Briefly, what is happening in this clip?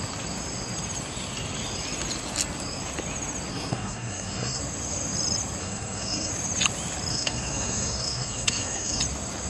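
Insects chirping: a steady high trill.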